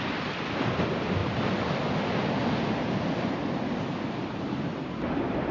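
Steady wash of ocean surf on a rocky shoreline, with wind rumbling on the microphone.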